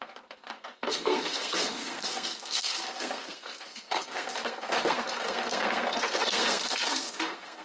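Water spraying out of the hot-water boiler's open pipe fitting where the expansion tank has just been unscrewed, splashing around a hand held over the pipe. It starts suddenly about a second in, after a few faint clicks, and keeps gushing with surges.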